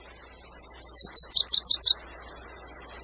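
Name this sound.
bird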